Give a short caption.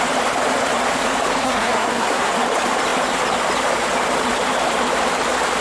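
Steady rush of flowing water, even and unbroken.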